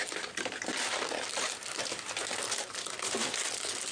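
Plastic wrapping crinkling and tearing as hands open a sealed Panini Optic Fast Break trading card box, with irregular crackles and a few sharper snaps.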